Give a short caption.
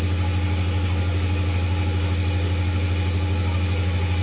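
Large natural-gas generator engine running steadily under load, a low, even drone.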